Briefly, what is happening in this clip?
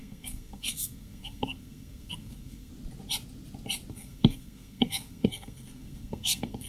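Stylus tip tapping and sliding on the glass screen of an iPad Pro while drawing, making irregular sharp clicks over a steady low hum.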